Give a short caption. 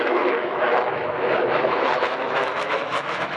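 Fighter jet making a display pass.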